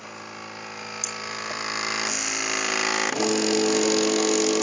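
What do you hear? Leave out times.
MakerBot Cupcake CNC 3D printer laying down a raft.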